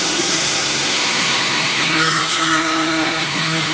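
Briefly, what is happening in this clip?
CNC router spindle running steadily while a V-bit engraves a brass bar, with a machine hum whose tones come and go and change as the cutter moves across the work.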